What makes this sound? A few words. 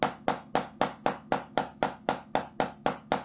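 drum practice pad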